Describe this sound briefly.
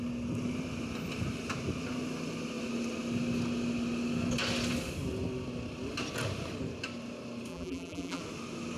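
Diesel engine of a side-loading garbage truck running as it creeps along the street and pulls up.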